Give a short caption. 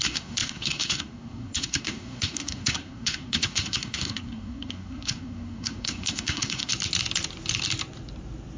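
Typing on a Vortex Core compact mechanical keyboard with clicky Cherry MX Blue switches: rapid keystroke clicks in uneven runs.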